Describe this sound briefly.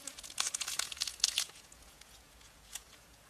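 Charred, crisp skin of a large whole grilled fish crackling and tearing as it is peeled and scraped off with a utensil, in two bouts of crackling.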